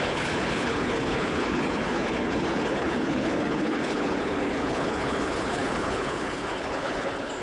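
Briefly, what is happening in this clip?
Electric-hauled freight train of covered wagons passing close by and rolling away, a steady rumble of wheels on rail.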